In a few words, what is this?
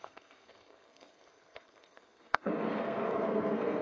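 bicycle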